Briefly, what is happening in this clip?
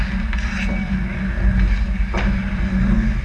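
Ice hockey play close to the net: skates scraping and carving the ice, with several sharp clacks of sticks and puck, over a steady low hum.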